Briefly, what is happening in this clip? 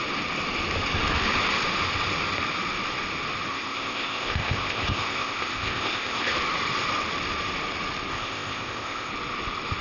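River water rushing steadily, with a few dull low bumps.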